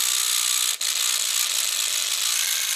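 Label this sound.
impact driver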